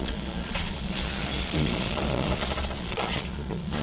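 Handling noise as a tablet is tilted in the plastic grip mounts on a speaker dock's ball-joint arm: faint rubbing over a low steady hum, with one sharp click about three seconds in.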